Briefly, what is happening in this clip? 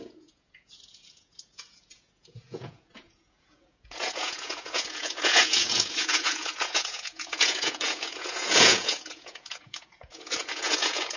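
Small plastic bags of beads crinkling and tearing as they are handled and opened, a near-constant rustle with frequent sharp, louder crackles.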